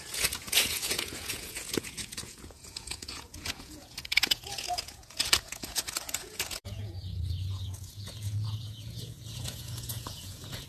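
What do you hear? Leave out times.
Footsteps crunching and crackling over dry leaves and twigs, with scattered snaps.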